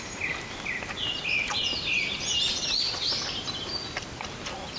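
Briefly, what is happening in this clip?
Small birds chirping and twittering in quick bursts that come and go.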